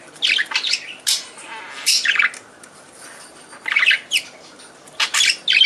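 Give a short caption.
Budgerigar chirping and chattering: a long run of short, high chirps and squawks with brief pauses.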